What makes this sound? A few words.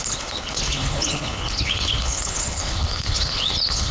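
wood fire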